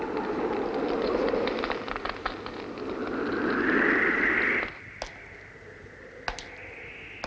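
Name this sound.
footsteps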